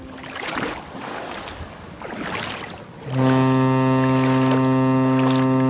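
Motorboat ride through a narrow channel: rushing water and wind noise that rises and falls. About three and a half seconds in, the outboard engine's drone cuts in abruptly, a steady low note at constant speed.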